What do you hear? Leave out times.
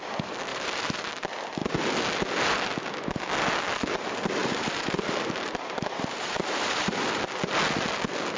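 Fireworks going off in a dense, continuous barrage of bangs and crackling.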